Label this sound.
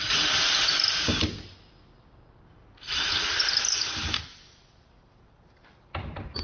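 drill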